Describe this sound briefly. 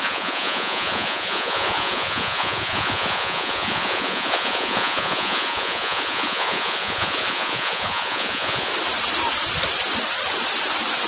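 Steady rush of flowing water, an even wash of noise that holds without a break.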